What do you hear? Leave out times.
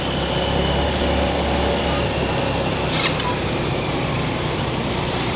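Engine and road noise from a vehicle driving slowly through town traffic, as heard from on board.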